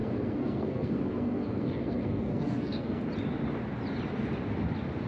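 City street ambience: a steady hum of traffic, with small birds chirping briefly now and then.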